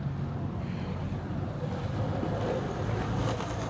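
Skateboard wheels rolling over concrete in a skatepark bowl: a steady rumble.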